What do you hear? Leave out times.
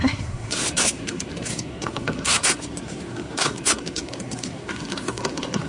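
Irregular scraping, rubbing and clicking of a headlight assembly being worked loose by hand from a bus's metal front panel.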